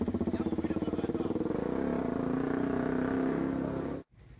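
Motorcycle engine running under way, loud with a fast pulsing beat. It cuts off abruptly a little over three and a half seconds in, leaving a much quieter background.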